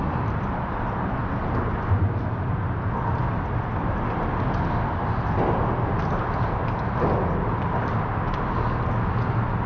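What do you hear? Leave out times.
Steady low rumble of road traffic crossing the bridge overhead, with a few faint ticks.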